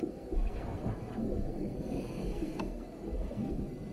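Muffled, steady underwater rumble of moving water, with the low, dull quality of sound picked up by a submerged camera.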